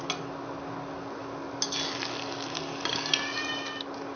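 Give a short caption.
Oil sizzling steadily around frying sweet-potato pantua balls while a steel slotted spoon scrapes and clinks against the steel pan as they are scooped out.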